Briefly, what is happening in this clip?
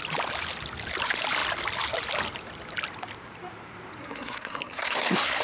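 A small zander splashing and thrashing at the water's surface as it is reeled in, in a few short bursts.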